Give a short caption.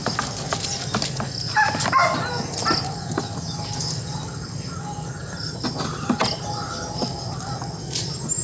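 Birds chirping and fowl clucking, with a few louder calls and sharp knocks scattered through.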